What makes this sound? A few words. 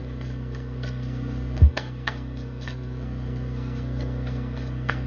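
thump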